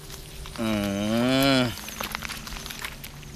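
A cow mooing once, a single drawn-out low call of about a second that rises and then falls in pitch.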